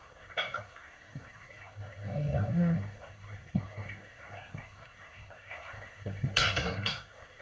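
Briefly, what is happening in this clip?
Knife clinking and scraping against a plate as chopped vegetables are pushed off it into a pan. There are several sharp clinks.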